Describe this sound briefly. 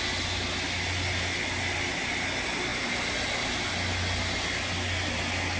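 Loram rail grinding machine running past with its grinding stones on the rail, a loud, steady grinding hiss over the low drone of its engines.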